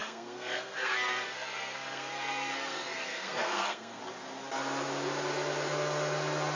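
Portable electric thickness planer running and cutting boards. Near the start and again about three and a half seconds in, its motor pitch drops under load with a burst of cutting noise as a board goes through, then it settles back to a steady whine.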